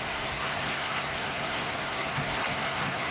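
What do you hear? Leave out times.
Motor-driven fan blower running steadily, blowing walnut kernels from the hopper up a pipe into the crusher; an even hiss with a steady whine over it.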